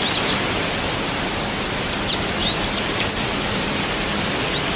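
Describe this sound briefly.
Forest ambience: a steady background hiss with small birds chirping in quick bursts of short high notes, coming and going throughout.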